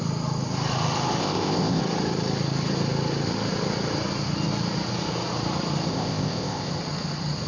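A steady, high-pitched chorus of insects trilling in the forest, growing louder about half a second in, over a low steady rumble.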